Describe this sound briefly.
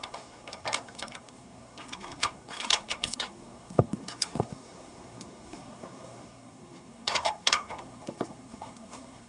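Small ring spanner being worked on a rusty nut on a motorcycle: scattered light metallic clicks and ticks as the spanner is fitted, turned and repositioned.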